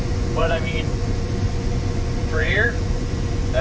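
New Holland TR88 combine running, a steady low drone heard from inside its cab, with a constant hum over it.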